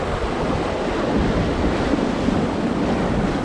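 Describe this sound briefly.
Sea water rushing and splashing along the hull of the Hallberg-Rassy 54 sailing yacht as it sails through waves.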